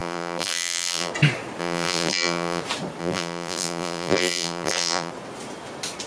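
Cordless drill-driver spinning bolts out of a Honda K24A's oil pump in three short bursts, with light metal clicks between them as loosened parts are handled.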